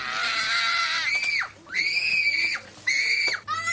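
A young child screaming in a temper tantrum: long, high-pitched screams, each held for about a second or more, with short breaks between them. The first scream falls slightly in pitch.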